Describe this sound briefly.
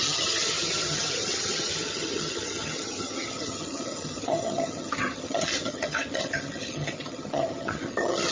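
Wet ground masala paste dropped into hot oil in an aluminium handi.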